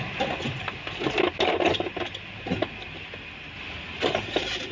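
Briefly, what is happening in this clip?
Toyota Corolla Altis plastic fuel pump assembly being worked loose and lifted out of its opening in the fuel tank: irregular clicks, clinks and knocks of hard plastic and metal.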